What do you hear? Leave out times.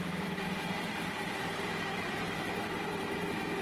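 Honda ST1100's V4 engine idling steadily.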